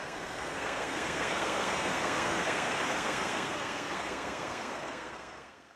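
Ocean surf washing onto a beach: a steady wash of water that swells about one and a half seconds in, then fades out near the end.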